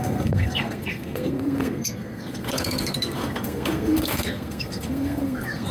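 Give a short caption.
Caged lovebirds chirping.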